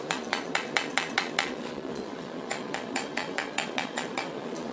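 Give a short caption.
Hand hammer tapping hot 5 mm steel bar against the anvil edge to bend a small loop over.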